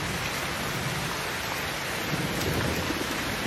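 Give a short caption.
Heavy rain falling steadily.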